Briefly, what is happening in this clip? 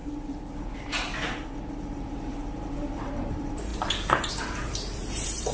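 Knocks and clinks of a frying pan and oil bottle.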